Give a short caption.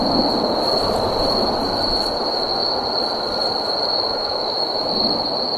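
Night insects trilling: one unbroken high-pitched trill over a steady rushing background noise.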